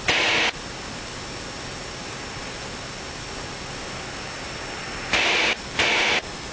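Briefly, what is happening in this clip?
Steady hiss of the Lancair Legacy's engine and airflow in the cockpit in flight.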